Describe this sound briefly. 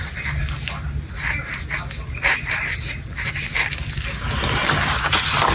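Fine-tip marker drawing short squiggles on paper: quiet, scratchy strokes.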